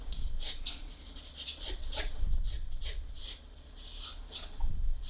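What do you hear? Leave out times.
Pencil sketching on paper: runs of short, scratchy strokes in quick succession, over a low steady hum.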